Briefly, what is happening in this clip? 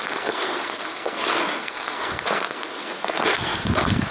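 Footsteps of hikers on a rocky track through low scrub.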